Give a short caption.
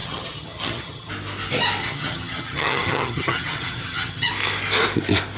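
Two Staffordshire bull terriers, an adult and a puppy, tussling over a plush toy.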